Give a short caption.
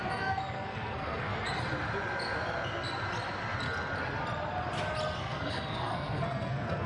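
A basketball dribbling and bouncing on a hardwood gym floor, with the chatter of players and spectators in a large gym throughout.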